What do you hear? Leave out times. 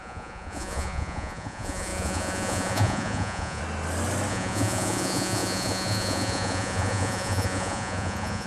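Large Caterpillar wheel loader's diesel engine running.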